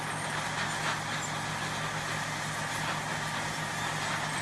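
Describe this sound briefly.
Engine of a heavy wood chipper running steadily at constant speed, a low, even drone with no let-up.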